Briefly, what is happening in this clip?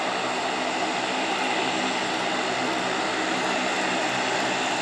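Lockheed C-130H-30 Hercules taxiing with its four Allison T56 turboprop engines running: a steady propeller drone made of many even tones.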